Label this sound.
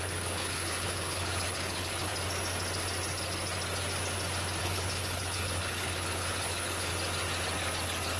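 wood chipper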